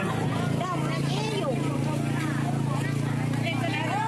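A car engine idling with a steady low hum, under people talking.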